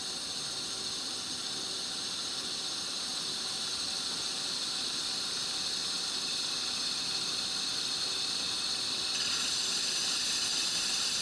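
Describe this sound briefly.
Muratec Murata MW400 CNC lathe taking a facing cut across a large spinning disc: a loud, high-pitched, steady cutting noise with several held tones.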